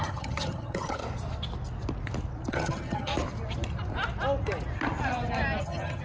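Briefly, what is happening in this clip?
Pickleball paddles striking a hard plastic pickleball during a doubles rally.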